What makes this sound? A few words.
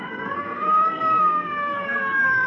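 fire engine siren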